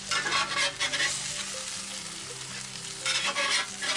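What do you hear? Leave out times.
Egg and diced sausage frying on a cast iron griddle with a steady sizzle, while a metal spatula scrapes across the iron in several short bouts of strokes, pushing the sausage and mushrooms into the egg.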